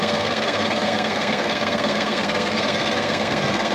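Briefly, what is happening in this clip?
Standard 8 cine projector running steadily with an even mechanical whirr and fixed hum tones, heard under the transferred silent film rather than any sound from the scene.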